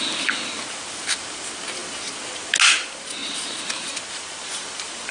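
Small clicks of a Magpul AFG-1 polymer foregrip being handled and its parts pressed together, with a sharper plastic snap just under two and a half seconds in.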